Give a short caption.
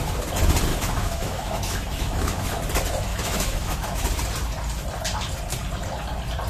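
Zebra doves (perkutut) cooing in a small aviary, over rustling and soft knocks from hands working soil and plants.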